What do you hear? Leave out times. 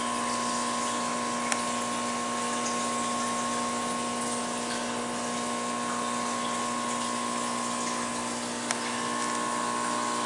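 Aquarium pump humming steadily over the sound of running water, with a few sharp clicks.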